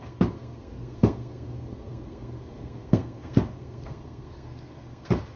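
Harbor Breeze Builder's Best ceiling fan running on high speed with a steady low hum, broken by about six sharp knocks at uneven intervals.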